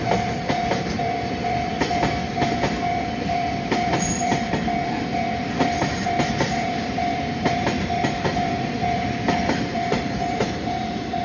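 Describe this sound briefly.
Freight train of flatcars rolling slowly through a level crossing, wheels clicking over the rail joints with a steady rumble, while the crossing's warning bell rings on in an even, pulsing tone.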